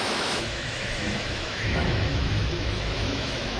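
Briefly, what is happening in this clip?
Hurricane wind and rain on a camcorder microphone: a steady rushing noise.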